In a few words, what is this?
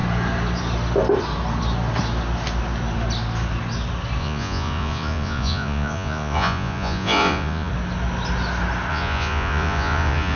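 metal parts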